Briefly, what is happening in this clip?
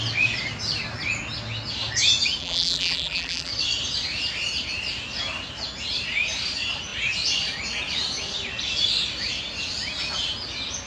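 Many small birds chirping busily, with dense short chirps overlapping throughout.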